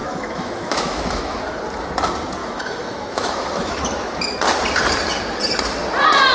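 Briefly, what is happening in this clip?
Badminton rally.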